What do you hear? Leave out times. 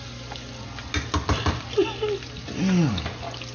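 Boudin ball in a Hot Cheeto crust frying in a pot of oil, the oil sizzling steadily.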